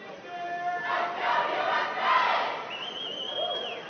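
Swimmers and spectators on a pool deck yelling and cheering, opening with one drawn-out shout and rising to a burst of many voices. Near the end a high whistle sounds for about a second.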